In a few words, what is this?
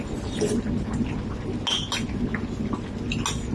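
spoon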